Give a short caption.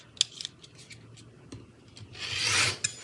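Rotary cutter slicing through heavy woven fabric on a cutting mat.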